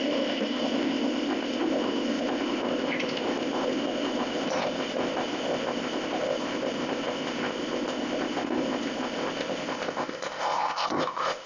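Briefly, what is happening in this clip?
Samsung WF8804RP front-loading washing machine tumbling its load in the wash: the drum motor hums steadily over the patter and slosh of wet laundry in the drum.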